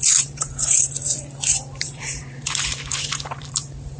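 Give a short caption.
Crunchy hot chips being bitten and chewed close to the microphone, the crunching coming in three bouts with short pauses between them. A steady low hum runs underneath.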